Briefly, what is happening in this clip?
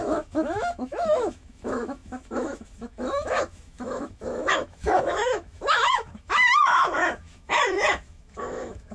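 A three-week-old puppy whimpering and yelping.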